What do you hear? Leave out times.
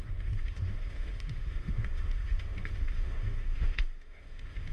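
Muffled underwater noise picked up by a camera held below the surface: a steady low rumble of moving water with scattered small clicks and crackles.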